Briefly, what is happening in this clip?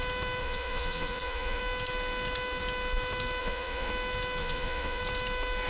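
A steady electrical hum with a high whine in it, and faint, scattered clicks of a computer keyboard as a command is typed.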